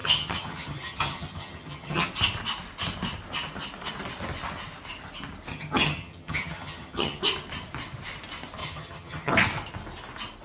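A Pomeranian's short, irregular play noises and scuffles as it tussles with a kitten, with the loudest about five and a half and nine and a half seconds in.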